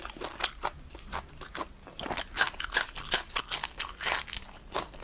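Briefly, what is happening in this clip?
Close-miked crunching and chewing of a raw green onion stalk.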